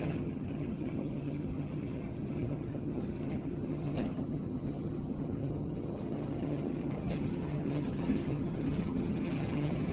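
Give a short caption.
Maltanka narrow-gauge park railway train running steadily, heard from an open carriage: a continuous rumble of wheels on the track with a few brief clicks.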